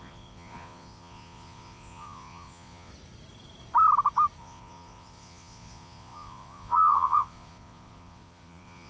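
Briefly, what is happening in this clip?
Female zebra dove cooing.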